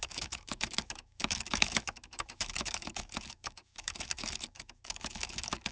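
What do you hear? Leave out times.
Steady typing on a Matias Quiet Pro keyboard: a fast run of keystrokes on its quiet, dampened Matias Alps switches, broken by a few brief pauses.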